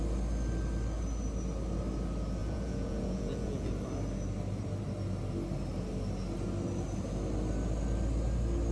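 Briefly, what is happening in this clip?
De Havilland Canada DHC-6 Twin Otter floatplane's PT6A turboprop engine and propeller, heard from inside the cabin while taxiing on the water. A loud steady drone, with a high turbine whine that slowly wavers up and down in pitch.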